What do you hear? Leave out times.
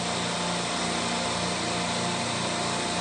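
A 14-compressor R404A refrigeration rack of Copeland compressors running together: a steady mechanical hum with several low tones over a broad hiss.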